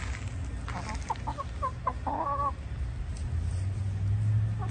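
Chickens clucking: a run of short clucks about a second in, ending in a longer call, over a steady low hum that grows louder near the end.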